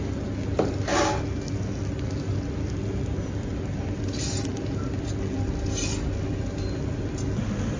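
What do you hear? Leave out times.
Food sizzling on a flat-top griddle over a steady low hum.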